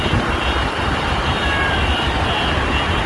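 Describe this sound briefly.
Steady road traffic noise: a low rumble of vehicle engines and tyres.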